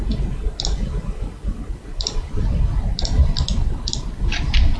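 Computer mouse buttons clicking, about nine sharp clicks at uneven intervals, as lines are drawn in CAD software. A low bump on the microphone a little past halfway is the loudest moment.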